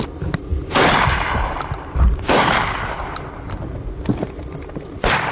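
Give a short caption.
Four shotgun shots.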